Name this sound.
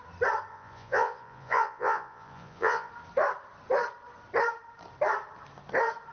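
dog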